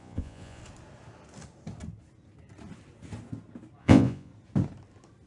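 Sealed cardboard card boxes being handled on a table: faint rustling and light knocks, with two louder thumps about half a second apart, two-thirds of the way through.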